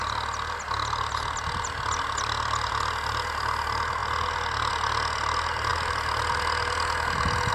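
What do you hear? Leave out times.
Kubota M6040 SU tractor's diesel engine running steadily under load as it pulls a plough, heard from a distance.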